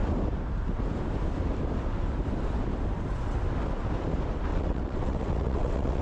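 Storm wind buffeting the microphone, a steady dense rumble mixed with street traffic noise.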